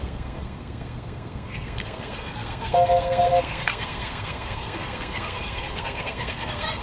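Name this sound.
ambience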